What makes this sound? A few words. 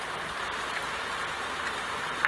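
rain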